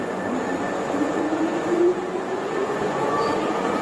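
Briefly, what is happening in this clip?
Maroon Hankyu electric commuter train running in along the station platform.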